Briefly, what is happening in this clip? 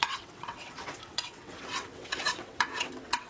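Metal spoon clinking and scraping against a plate while eating rice, many short, irregular clinks.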